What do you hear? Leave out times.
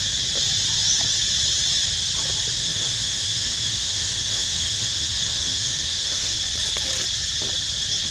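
Steady outdoor insect chorus: a continuous high buzzing drone with a few faint short chirps over it and a low rumble beneath.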